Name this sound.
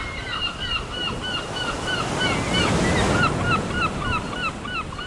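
bird flock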